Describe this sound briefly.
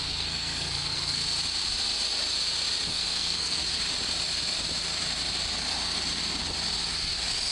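Mobile hot water pressure washer, a two-gun 3000 PSI unit, running steadily while two wands blast water onto pavement: a continuous high spray hiss over the machine's low drone.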